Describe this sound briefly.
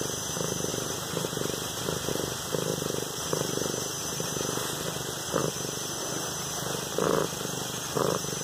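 Domestic cat purring faintly and steadily while being stroked, contented.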